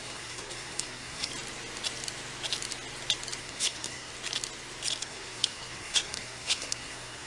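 A stir stick stirring tinted casting resin in a mixing cup, ticking and scraping against the sides in a dozen or so small irregular clicks that stop about six and a half seconds in, over a low steady hum.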